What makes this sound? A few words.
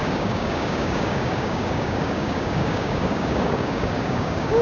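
river rapids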